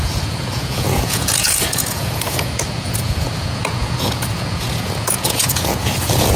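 Scattered sharp plastic clicks and taps as propellers are pressed and twisted onto a DJI Matrice 4T drone's motors. There is a small cluster of clicks about one and a half seconds in, then single clicks every second or so.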